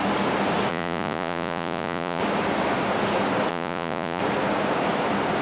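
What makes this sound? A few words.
hair dryer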